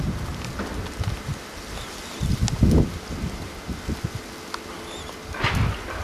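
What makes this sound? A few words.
wind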